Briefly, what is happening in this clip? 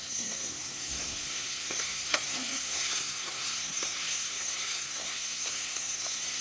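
Food frying in a pan over a wood fire with a steady sizzle, stirred with a wooden spatula that scrapes and taps against the pan every so often.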